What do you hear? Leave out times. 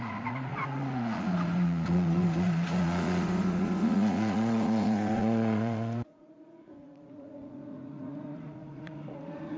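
BMW E36 engine revving hard, its pitch falling and climbing again and again as the car is flung around tight turns, with tyres squealing through the hardest stretches.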